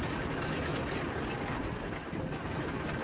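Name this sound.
excavator engine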